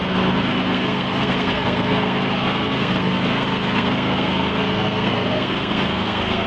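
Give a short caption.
Engine of a Wacker power buggy running steadily while its hopper tips out a load of wet mix; an even engine drone with a low steady pitch.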